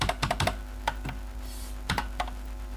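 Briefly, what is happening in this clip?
Acorn Electron keyboard being typed on: irregular runs of key clicks with short pauses between them, over a steady low electrical hum.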